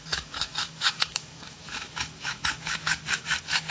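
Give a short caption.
Metal-tipped dotting tool scraping and chipping pressed eyeshadow out of the pans of a plastic palette.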